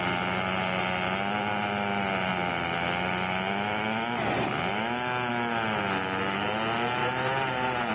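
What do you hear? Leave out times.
Two-stroke chainsaw running under load as it rips lengthwise through a very large merbau log, its engine pitch wavering up and down as the cut bogs and recovers.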